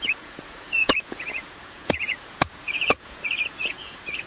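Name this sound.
cleaver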